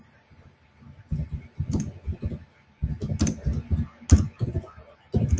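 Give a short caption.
Computer keyboard typing and clicking in irregular bursts, with dull knocks from the desk between short quiet gaps.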